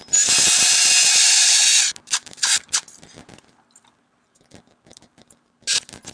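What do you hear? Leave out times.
Cordless drill running a diamond hole saw into brick, sped up.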